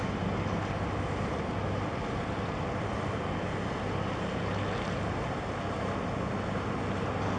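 Steady low drone of ship engines, mixed with wind rushing on the microphone.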